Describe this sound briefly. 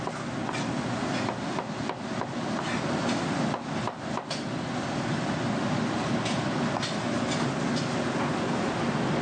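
Chef's knife chopping onion and mushrooms on a plastic cutting board: irregular knocks of the blade against the board over a steady background noise.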